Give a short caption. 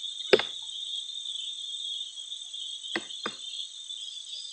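Steady high-pitched drone of forest insects, several pitches held together without a break.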